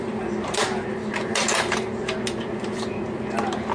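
A few sharp plastic clicks and knocks from a Nerf blaster being handled: one about a second in, a quick cluster shortly after, then fainter ones, over a steady low hum.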